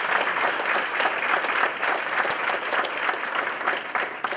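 Audience applauding: many hands clapping together, dying down near the end.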